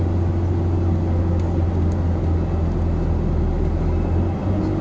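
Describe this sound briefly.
Loud, steady jet aircraft noise.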